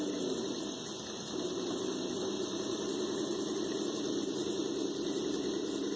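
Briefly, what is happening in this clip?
Electric motor and gearbox of a Traxxas TRX-4 Defender 1/10 RC crawler whining as it is driven slowly over a ramp and plank.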